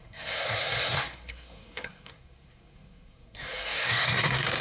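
Metabo cordless drill-driver driving screws to lock a corner bracket into the blind frame's rail: two short runs of the motor, the whine bending in pitch, the second run longer and louder than the first.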